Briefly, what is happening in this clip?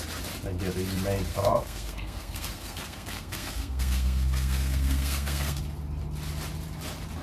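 Metal parts of a microscope stand clinking and ringing as the arm and stopper collar are worked on its steel pole.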